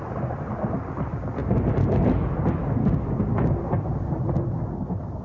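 Thunderstorm sound: a steady low rumble of thunder with rain and scattered crackles, starting suddenly.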